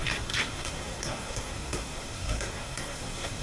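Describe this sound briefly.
Irregular sharp clicks of computer input at a desk, from mouse buttons and keys.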